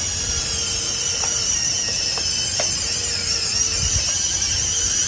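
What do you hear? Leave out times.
Small electric motors of an RC-converted Bruder 02467 toy crawler excavator whining at a high pitch as it drives on its tracks, the pitch sliding up and down.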